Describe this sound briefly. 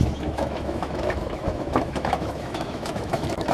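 Continuous rattling clatter of rolling suitcase wheels over wooden footbridge planks and paving, with footsteps on the boards.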